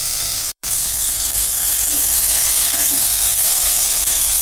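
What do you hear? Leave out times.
Paneer cubes sizzling steadily as they fry in oil in an iron kadai.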